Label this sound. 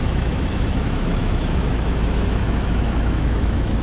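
traffic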